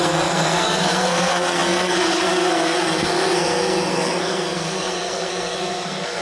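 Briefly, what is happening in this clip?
Yuneec hexacopter drone's six propellers buzzing in flight.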